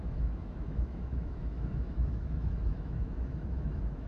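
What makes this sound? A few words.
air brake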